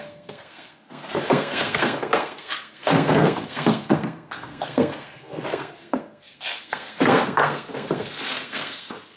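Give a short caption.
Unpacking a blender: cardboard box flaps opened and inner cardboard pieces handled, parts lifted out with light knocks, and plastic wrapping rustling. Irregular rustles and clunks, with brief pauses between them.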